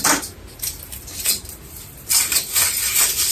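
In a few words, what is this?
Christmas ornaments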